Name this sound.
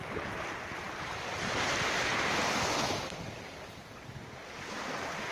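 lake waves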